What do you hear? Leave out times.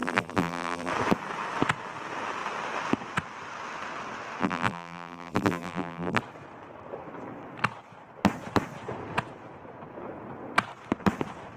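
Aerial fireworks shells bursting overhead in quick, irregular succession.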